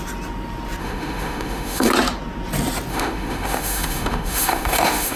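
Headphone packaging being handled: faint rustling of plastic bags and cardboard, with two short, sharp handling noises, one about one and a half seconds in and one near the end.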